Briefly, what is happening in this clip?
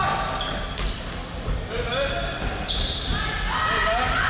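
Futsal being played on a wooden indoor court: the ball kicked and bouncing off the floorboards, with players calling out to each other, echoing through a large sports hall.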